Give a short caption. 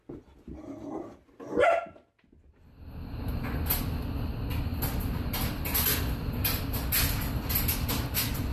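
Bulldog puppy barking.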